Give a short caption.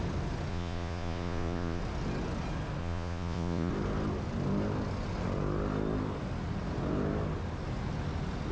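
Busy street traffic: a steady low rumble of passing jeepneys, buses and cars.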